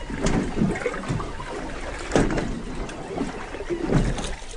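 Choppy sea slapping against the hull of a small fishing boat, with wind buffeting the microphone in uneven gusts.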